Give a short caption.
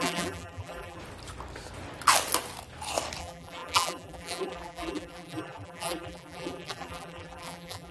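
A person biting and chewing crunchy food close to the microphone.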